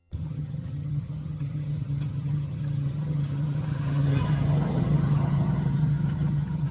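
Low engine rumble of a passing motor vehicle, starting after a brief gap, growing louder to a peak about five seconds in and then easing a little.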